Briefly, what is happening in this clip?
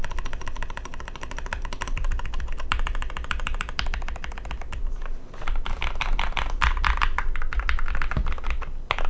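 Typing on a TKD Cycle7 Void Elf custom mechanical keyboard with lubed SP Star Meteor Orange switches, an aluminium plate and PBT keycaps. It is a dense stream of keystrokes in runs.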